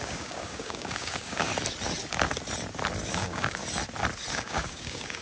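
Irregular soft clicks and rustles of jacket fabric, gloves and fly line being handled close to the microphone while a fly line is stripped and cast.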